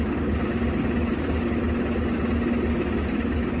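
The boat's engine running steadily: a low hum with a steady droning tone, under a haze of wind and sea noise.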